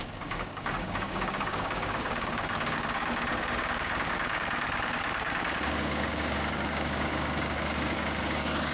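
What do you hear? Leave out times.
Allis-Chalmers diesel tractor engine cold-starting at about freezing without its block heater plugged in. A low steady hum comes first.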